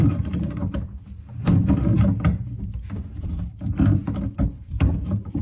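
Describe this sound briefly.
A wrench clicking, knocking and scraping against the metal locknut of a kitchen sink basket strainer as it is tightened from under the sink. The knocks come at irregular intervals, mixed with low rumbling clunks of handling.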